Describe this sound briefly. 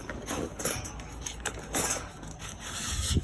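A dog eating from a plastic food bowl: irregular crunching and scraping, with sharp clicks of the bowl knocking about.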